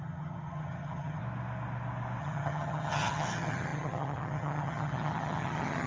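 Diesel freight locomotive running with a steady low hum as the train approaches slowly, mixed with cars passing on the road alongside; a brief hiss about three seconds in.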